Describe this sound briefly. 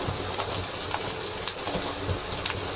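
Sliced onions sizzling in hot oil in a steel kadhai, with scattered pops and a wooden spatula scraping and stirring them.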